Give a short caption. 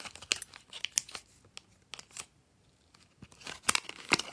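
Thin clear plastic blister tray crinkling and crackling in irregular bursts with short pauses, as soft yellow sticks are pressed out of its pockets.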